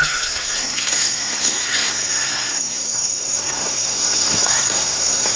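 Rainforest insects buzzing in one steady, high-pitched drone, with a few faint rustles of footsteps in leaf litter near the end.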